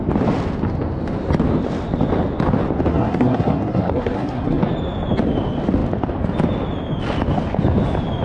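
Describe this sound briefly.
New Year's Eve fireworks and firecrackers going off all around, a constant crackle of bangs and pops.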